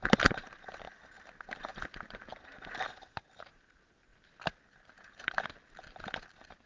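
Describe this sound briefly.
Mountain bike ridden along a dry dirt trail: tyres crunching over gravel and leaf litter, and the bike rattling and knocking over bumps.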